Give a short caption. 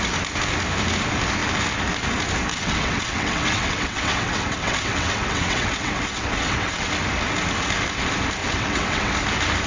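MIG welding arc crackling steadily as a bead is laid on steel plate.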